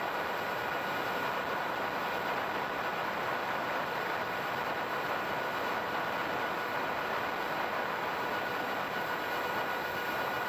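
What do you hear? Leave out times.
RC model A-10 in flight, heard through its onboard camera: a steady motor whine over a constant rush of air.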